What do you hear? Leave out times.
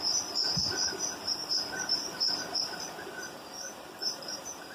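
Crickets chirping in a steady, high-pitched pulsing trill.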